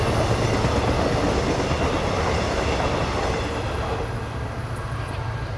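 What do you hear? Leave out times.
The coaches of a diesel-hauled Mugunghwa-ho passenger train rolling past on the track, with a steady low hum underneath.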